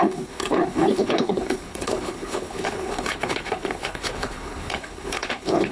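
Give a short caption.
Hex key turning a button-head screw into a metal radiator mount.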